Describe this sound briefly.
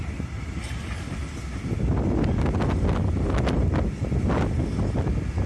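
Diesel freight train passing.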